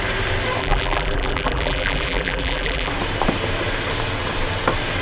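Onion, tomato and potato masala frying in oil in a pan on a gas burner, sizzling steadily, just after ground chili and turmeric have gone in. A light click a little past three seconds in and a sharper one near the end.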